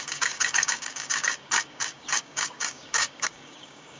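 A rapid run of sharp clicks, about nine a second, that slows to about four a second after a second and a half and stops abruptly near the end.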